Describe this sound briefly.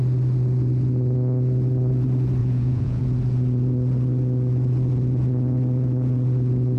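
Agricultural spray plane's engine and propeller droning steadily in flight, with air rushing over the airframe.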